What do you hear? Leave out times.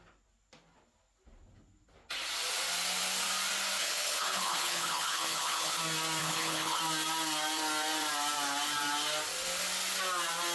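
Electric angle grinder with a sanding disc sanding wooden wall planks.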